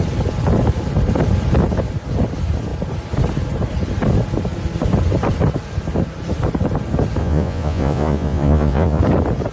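Wind buffeting the microphone aboard a moving motorboat, a loud, gusty rush, with the boat running underneath.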